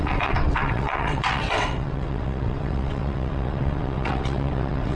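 A quick run of metal clicks and clunks from a truck-stop diesel pump nozzle being handled, then a steady low hum, with one more click near the end.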